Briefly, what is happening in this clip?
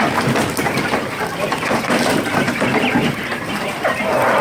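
A flock of month-old quails calling softly, with scattered short chirps and low chattering as they crowd together to peck. Occasional sharp clicks are mixed in.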